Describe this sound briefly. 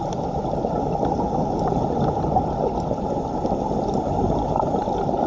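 Underwater sound through a camera housing: a steady muffled rush of strong current.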